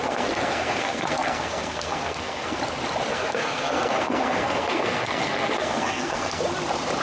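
A hooked bream splashing at the water's surface as it is drawn into a landing net, with water sloshing and many small splashes; one sharper splash about a second in. Water drips back into the water near the end as the net is lifted.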